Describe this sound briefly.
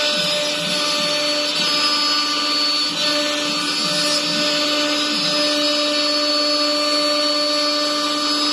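CNC router spindle running at speed with its bit cutting through 18 mm particle board: a steady high whine over the rasping noise of the cut.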